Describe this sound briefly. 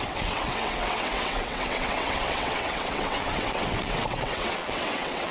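E-bike fat tires rolling over dry leaves and dirt on a trail, with a steady rush of ride and wind noise.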